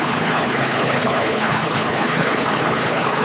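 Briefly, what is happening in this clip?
Ride-on lawn mower engine running steadily at a constant speed while the mower tows a load, with no change in pitch.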